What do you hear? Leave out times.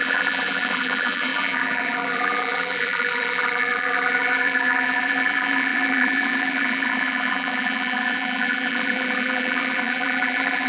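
Radio-controlled helicopter and home-made tricopter flying, a continuous high-pitched motor and rotor whine. Its pitch rises and falls as they manoeuvre.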